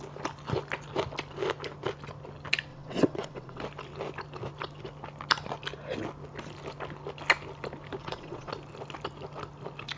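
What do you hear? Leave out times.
Close-miked eating of noodles with sweet-spicy squid.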